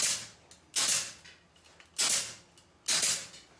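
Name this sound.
C-ring gun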